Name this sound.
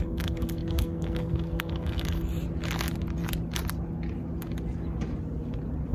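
plastic packaging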